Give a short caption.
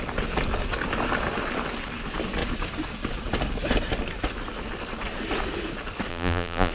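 Mountain bike descending a rough trail: tyres rolling and crunching over dirt and rocks, with the bike knocking and rattling over bumps.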